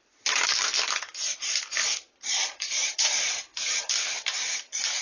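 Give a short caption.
Aerosol spray-paint can hissing.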